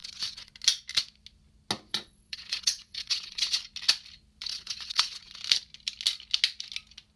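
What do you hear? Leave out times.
Plastic clicks, snaps and rattles of a DX Diesel-Oh toy robot being taken apart into its train cars by hand, its hinged parts folding and locking.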